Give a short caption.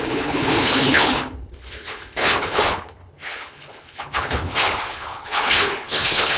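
Steel bar bending machine running: a steady hissing machine noise with a faint whine.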